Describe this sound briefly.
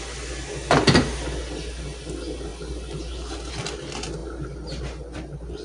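Water poured from an aluminium kettle into a metal bowl of raw pork, the pour trailing off.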